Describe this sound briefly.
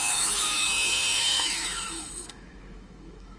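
Xiaomi battery-powered lint remover (fabric shaver) running with a steady high whine as it is pressed over sofa upholstery.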